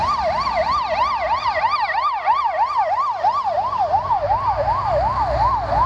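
Ambulance siren in a fast yelp, the pitch sweeping up and down about three times a second. Near the end the sweeps slow slightly and sit a little lower, and a low traffic rumble rises underneath.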